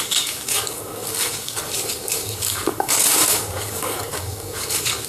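Serrated knife peeling and cutting a ripe tomato by hand: faint small scrapes and ticks of the blade through the skin, with one brief louder crinkling rustle about three seconds in.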